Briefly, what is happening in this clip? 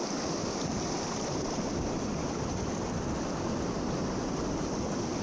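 Fast river current rushing and splashing around a small fishing boat and the legs of the person guiding it through a riffle by hand: a steady, loud rush of water.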